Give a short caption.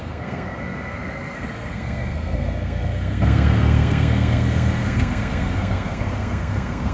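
An articulated high-floor tram rolling past on its rails.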